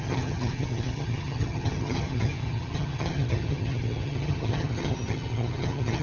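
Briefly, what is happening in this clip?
Indian Railways LHB passenger coaches passing close by at speed: a steady, loud rumble of steel wheels on the rails, with continuous wheel clatter and clicks over the track.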